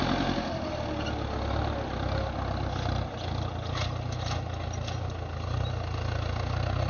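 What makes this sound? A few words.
tractor engine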